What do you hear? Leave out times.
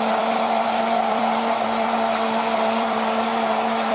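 Mondial countertop blender running steadily, its motor humming as it blends oil, caustic soda solution, salt and vinegar into soap.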